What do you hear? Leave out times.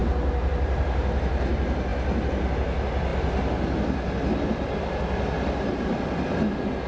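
A TEP70BS passenger diesel locomotive approaching with its engine running in a deep, growing rumble.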